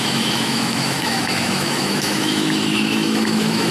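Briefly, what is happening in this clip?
A motor engine running steadily at a distance.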